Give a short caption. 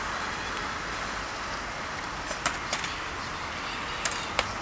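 City street ambience: a steady wash of traffic noise.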